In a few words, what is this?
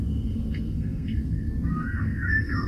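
songbird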